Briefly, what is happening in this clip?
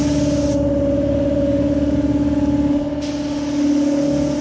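Compressed-air paint spray gun hissing as it lays down high-build primer, the hiss starting and stopping in short passes as the trigger is pulled and released, over a steady mechanical hum.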